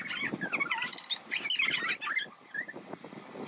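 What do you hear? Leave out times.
Young women's high-pitched squeals and giggles in short, irregular bursts, as one has her face pushed into a bowl of water as a game forfeit.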